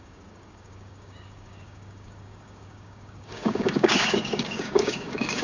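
A low hum, then about two-thirds of the way in a loud, busy clatter of many quick knocks and rattles starts and keeps going.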